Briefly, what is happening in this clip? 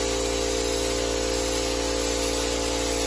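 Compressed-air hopper spray gun spraying cork coating onto a wall: a steady hiss of air with a steady hum mixed in, unbroken throughout.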